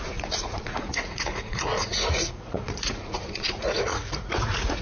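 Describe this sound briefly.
Chewing and wet mouth smacking on cooked sheep-head meat, with sticky tearing as gloved hands pull meat off the skull.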